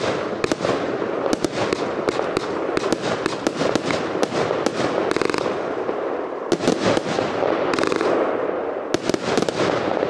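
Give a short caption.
Evolution Fireworks Britannia 108-shot compound firework cake (25 mm and 30 mm tubes) firing.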